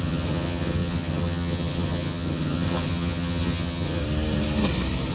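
A motor running steadily in the background, its pitch wavering up and down about once a second.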